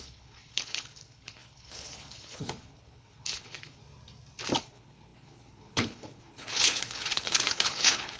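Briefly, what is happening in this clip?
Newspaper rustling and crinkling as a cauliflower is handled and trimmed on it, with scattered sharp crackles.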